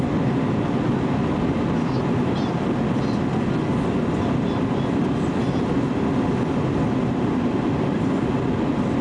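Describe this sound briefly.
Steady cabin noise inside an Airbus A320-family jet during the climb after takeoff: engine noise and rushing air blend into one even, unbroken rumble, with a faint steady hum running through it.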